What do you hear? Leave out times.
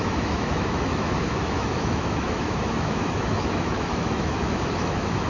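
Steady rushing of a wide, muddy, swollen river below, an even noise with no rises or breaks, and a few faint, short high chirps over it.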